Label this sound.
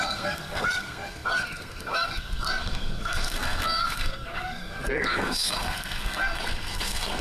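goose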